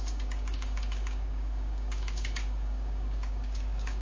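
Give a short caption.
Computer keyboard typing in several short runs of quick keystrokes, mostly repeated presses of the dash key, over a steady low hum.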